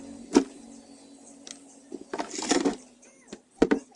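Hands handling the wiring inside an opened CRT TV chassis: a sharp click about half a second in, a short clatter around the middle and another sharp click near the end, over a low steady hum that stops about four seconds in.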